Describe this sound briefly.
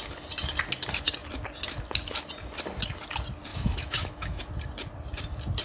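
Metal forks and spoons clinking and scraping against ceramic plates and bowls in quick, irregular clicks, over a faint steady hum.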